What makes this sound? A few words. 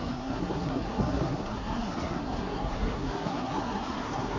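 tractor engine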